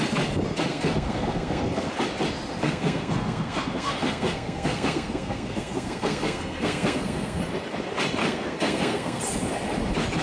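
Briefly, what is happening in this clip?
Container freight train hauled by an EF210 electric locomotive passing close by: loud rolling of steel wheels on rail with rapid clickety-clack over the rail joints and brief high wheel squeals.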